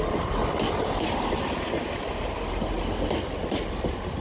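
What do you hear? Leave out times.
Class 170 diesel multiple unit running past close at low speed: a steady low rumble from its diesel engines and wheels, broken several times by a pair of sharp clicks as a bogie's wheelsets cross a rail joint.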